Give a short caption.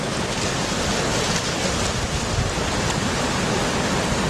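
Sea surf washing steadily over shoreline rocks, a continuous rush of water, with wind gusting on the microphone.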